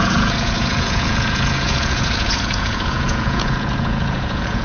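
Outboard motor running steadily at slow trolling speed, a low even hum.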